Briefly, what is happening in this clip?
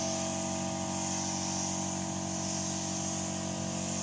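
Gravity-feed air spray gun hissing steadily as it sprays paint onto sheet metal, over a steady machine hum.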